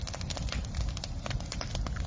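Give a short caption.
Wood campfire burning, crackling and popping with frequent sharp snaps over a low rumble.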